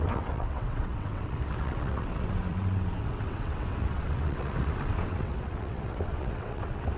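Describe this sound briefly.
A vehicle engine running steadily under heavy wind and rumble noise on the microphone, with a few brief knocks.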